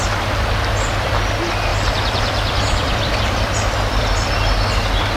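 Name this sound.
birds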